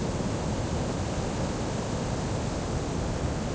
Playa Zipolite
Strong waves on the beach of Zipolite, estado de Oaxaca, Mexico. About 50m away from the sea.
2 x Primo EM272
beach, coast, field-recording, mexico, oaxaca, ocean, playa, sea, seaside, waves, zipolite